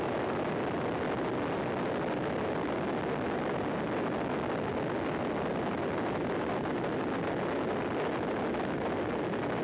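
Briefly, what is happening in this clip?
Mooney M20C light aircraft in fast flight: a steady, loud rush of wind noise over the microphone, mixed with the drone of its four-cylinder Lycoming engine, with no change in pitch or level.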